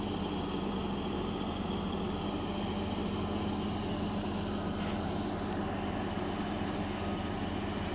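Heavy diesel engine of a BEML BE1000 hydraulic excavator running steadily at an even speed, with a few faint clicks in the middle.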